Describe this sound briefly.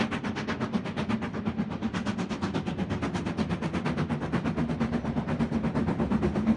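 Steam locomotive hauling its train, the exhaust beating in a rapid, even chuff that grows steadily louder as it comes nearer.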